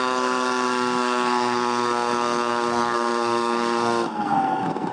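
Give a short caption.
Honda Urban Express moped's small two-stroke single-cylinder engine running under way, its note rising and falling with the throttle.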